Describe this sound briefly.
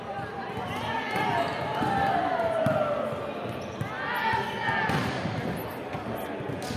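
Volleyball players' voices shouting and calling out in a large sports hall.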